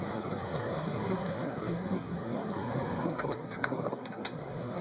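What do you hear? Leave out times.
Semi-truck diesel engine idling, with a few metallic knocks.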